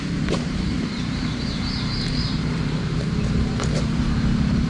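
Steady engine-like hum that steps up slightly in pitch about three seconds in, with a few sharp clicks of a knife working into a durian's spiky husk and a brief high warble about two seconds in.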